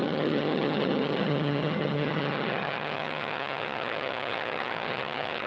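Large concert audience applauding steadily after a band and orchestra's final chord, which ends within the first half second.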